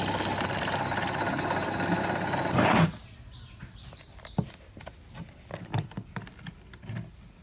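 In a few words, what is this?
electric drill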